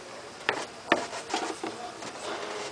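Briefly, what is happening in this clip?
Toyota Land Cruiser 90's plastic engine fan being worked into place by hand, its blades knocking and rubbing against parts in the engine bay.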